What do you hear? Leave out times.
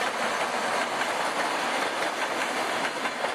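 A TEP70 diesel locomotive hauling a passenger train approaches and grows louder.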